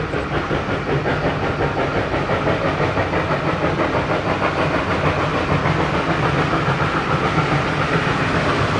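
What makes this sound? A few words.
train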